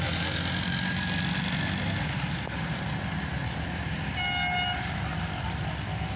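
Low, steady rumble of an approaching diesel-electric passenger train, with one short single-tone horn toot about four and a half seconds in.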